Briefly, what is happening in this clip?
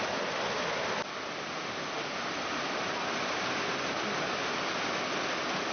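Steady rushing of a rocky jungle stream, white water running over boulders.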